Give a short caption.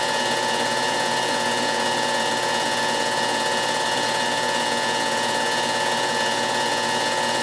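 A film projector whirring steadily: its motor and film mechanism make a constant, unchanging whir with several held tones, with no rise or fall as the race cars pass.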